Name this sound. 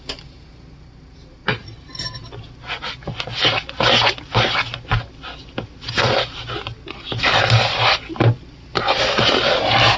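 spoon stirring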